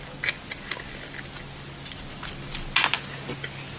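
Small, scattered clicks and ticks of a screwdriver, pliers and the plastic and metal parts of a small drill motor being handled during disassembly, with one sharper click about three seconds in.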